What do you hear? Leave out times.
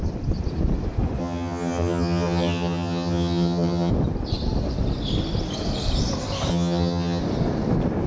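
Go-kart being driven hard around an indoor track, heard from a camera mounted on the kart: a continuous rough rumble and rattle of the kart, with several short high squeals from the tyres sliding through the corners.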